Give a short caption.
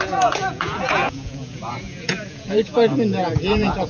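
Volleyball being struck by hand during a rally.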